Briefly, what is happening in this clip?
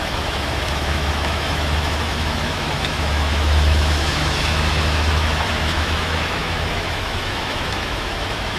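Steady rain falling.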